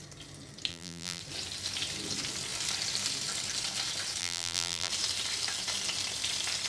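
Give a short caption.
Mustard seeds, urad dal, whole chillies and curry leaves frying in hot coconut oil in a clay pot: a steady sizzle with fine crackling from the spluttering seeds.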